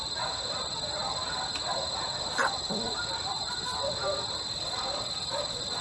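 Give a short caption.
Domestic chickens clucking softly over a steady, high insect drone.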